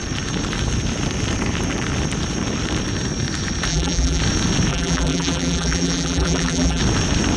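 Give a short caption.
Wind buffeting the microphone over the rolling of a Gotway MSuper3 electric unicycle's tyre on a packed gravel path: a steady low rumble with a few small ticks, under a faint steady high whine.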